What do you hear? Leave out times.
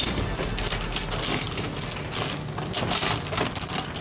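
Pearls and small metal jewellery clinking and rattling in a metal jewel box as hands rummage through it.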